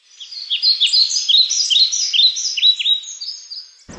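Birds chirping: a quick run of high chirps and short downward-sweeping notes that fades out near the end.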